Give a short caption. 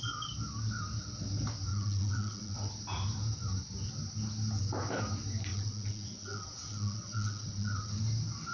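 Outdoor rural ambience: a steady high insect drone, with a bird calling in short chirps repeated again and again, over a low hum.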